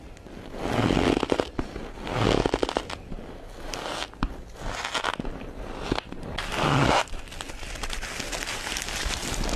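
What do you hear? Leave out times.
Close-up crunching of crumbly, powdery frozen ice being bitten and chewed.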